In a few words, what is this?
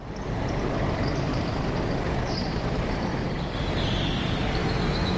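go-kart engine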